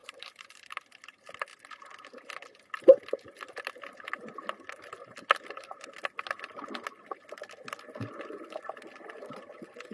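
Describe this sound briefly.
Muffled underwater sound with irregular clicking and crackling as the camera moves over the reef.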